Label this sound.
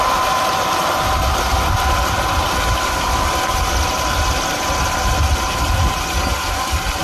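model train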